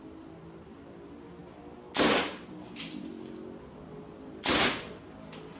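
Two compound bow shots about two and a half seconds apart. Each is a sharp crack of the released string and the arrow striking a close-range target bale, with fainter clicks between the shots.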